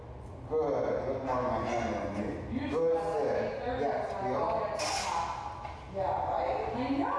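A person talking in a large room, with a brief hiss about four and a half seconds in.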